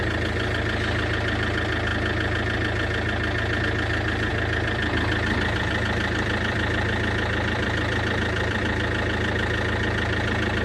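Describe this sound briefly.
Steady mechanical hum of an idling engine, unchanging throughout.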